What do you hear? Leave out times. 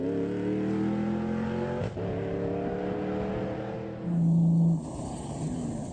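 Rally-raid 4x4 cars driven hard on gravel, one after another. Their engines rev up and drop back through gear changes as they accelerate past, with loose gravel spraying from the tyres.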